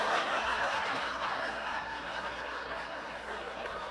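Audience laughing at a punchline, loudest at the start and easing off a little.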